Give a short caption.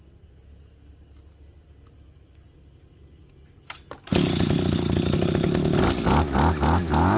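Small two-stroke engine of a Shindaiwa backpack pole saw running.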